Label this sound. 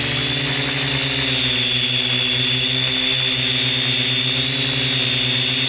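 quadcopter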